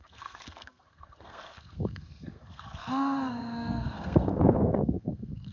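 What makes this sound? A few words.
wind and water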